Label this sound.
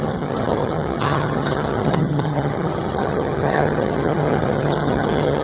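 karate strikes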